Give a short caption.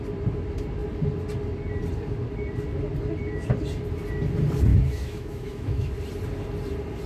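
Cabin sound of an ES2G Lastochka electric train.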